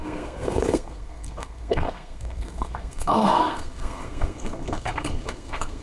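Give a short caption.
Close-miked chewing and biting of a mouthful of maratang: wet, crunchy mouth sounds with many small, sharp clicks.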